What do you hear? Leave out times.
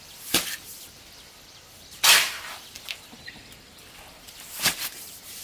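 Work with a hand tool.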